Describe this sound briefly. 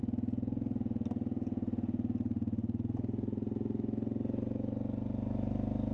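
Yamaha Wolverine side-by-side's engine running steadily at low speed, heard from inside the cab.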